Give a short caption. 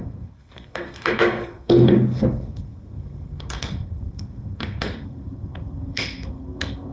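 Irregular small clicks, knocks and light metal scrapes as pliers grip and tighten a brass drill chuck, holding a thin drill bit, onto a small DC motor's shaft.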